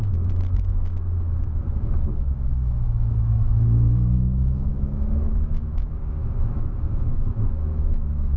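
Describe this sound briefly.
Volkswagen Polo sedan's engine heard from inside the cabin while driving, its pitch rising and falling with speed and gears.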